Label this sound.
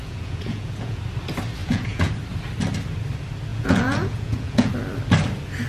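paper cards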